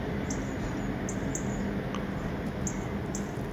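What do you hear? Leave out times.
Steady low background hum with faint short high-pitched chirps or squeaks every so often.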